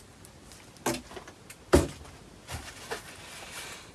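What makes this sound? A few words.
packaging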